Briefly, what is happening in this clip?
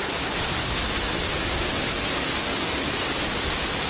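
Waterfall inside a cave, swollen by heavy rain, gushing with a steady, loud rush of falling water.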